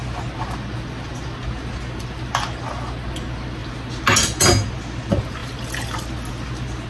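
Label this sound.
cooking utensils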